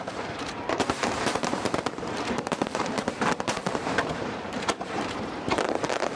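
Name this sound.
fireworks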